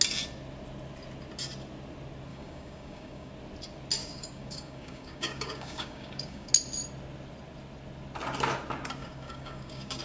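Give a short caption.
Black metal chassis parts and small screws clinking, tapping and scraping on a table as a heatsink side panel is fitted to the base plate and screwed in by hand. Scattered single clicks and knocks.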